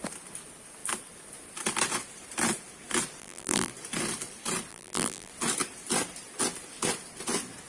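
A woven plastic sack wrapping is torn open by hand along its stitched seam, in a run of short rasping rips about twice a second.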